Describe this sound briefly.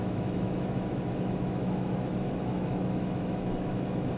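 Steady low mechanical hum of room machinery, even and unchanging.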